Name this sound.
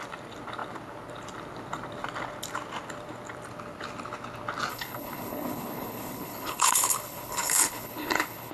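chewing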